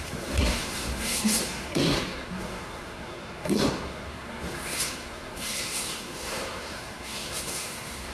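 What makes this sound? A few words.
body fall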